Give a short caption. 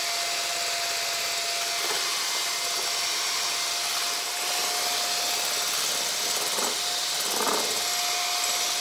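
Electric hand mixer switched on at its highest speed, its wire beaters whipping egg whites in a glass bowl toward stiff peaks. The motor starts suddenly and runs with a steady whine.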